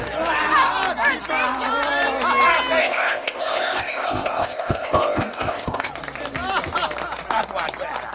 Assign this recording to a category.
Sound effects > Human sounds and actions